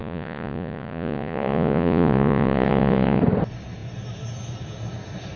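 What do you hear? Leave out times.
Helicopter rotor and engine noise from several crash clips cut together.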